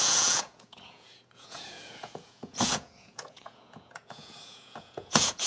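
Hitachi cordless drill/driver running in short bursts, backing screws out of a vacuum cleaner's plastic housing: a half-second run just after the start, a brief one about two and a half seconds in, and another near the end, with small clicks of handling in between.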